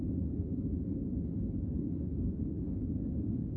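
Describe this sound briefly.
Boeing 737 cabin noise while climbing after takeoff: a steady, loud low rumble from the jet engines and the air rushing past the fuselage, heard from inside the cabin over the wing.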